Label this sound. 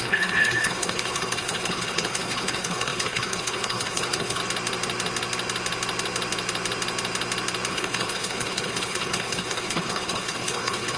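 bubble counter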